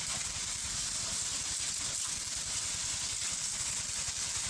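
Water jetting from a power-sprayer lance onto smouldering burnt bamboo, a steady hiss, with the sprayer's small engine running steadily underneath.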